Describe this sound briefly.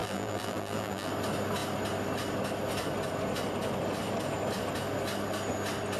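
Truck-mounted water well drilling rig running steadily while it drills: an even machine drone with a low hum and a thin high whine.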